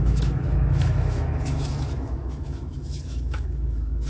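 Paper cash envelopes being flipped through by hand in a thick stack, a quick run of soft paper rustles and flicks, over a low steady hum.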